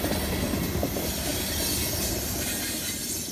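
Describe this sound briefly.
A BNSF manifest freight train's boxcars and covered hoppers rolling past close by: a steady, loud rumble of steel wheels on rail with clacking over rail joints, and a high wheel squeal that comes and goes.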